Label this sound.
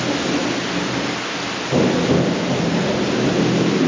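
rain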